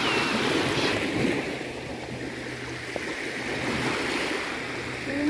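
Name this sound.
waves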